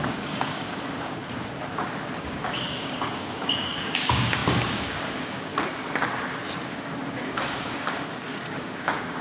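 Celluloid-type table tennis ball clicking off paddles and the table in a rally, with a few short high squeaks from shoes on the wooden floor. A louder thud comes about four seconds in, then scattered single ball clicks follow.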